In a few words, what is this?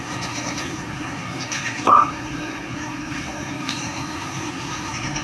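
water tap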